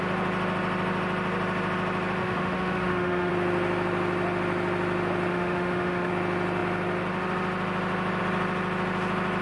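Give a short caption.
An engine, likely the one powering the lifting crane, runs steadily at idle.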